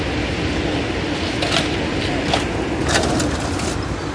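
Steady low rumble of machinery, with a few short knocks or clicks in the middle.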